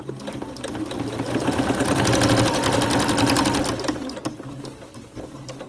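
Computerised electric sewing machine stitching a binding onto linen fabric: a fast, even run of needle strokes that starts at once, builds to full speed, and slows again over the last couple of seconds.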